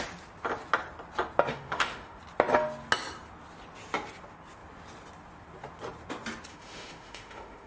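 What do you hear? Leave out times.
Irregular metallic clinks and knocks as a bolt and a new Audi A4 front lower control arm are wiggled and pushed to line the arm up with its mount.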